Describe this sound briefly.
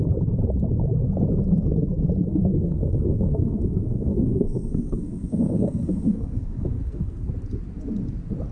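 Scuba diver breathing underwater through a regulator.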